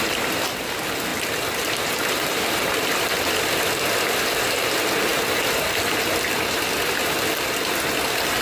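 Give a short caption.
Heavy rain falling on a corrugated metal roof, a steady, even hiss of drops.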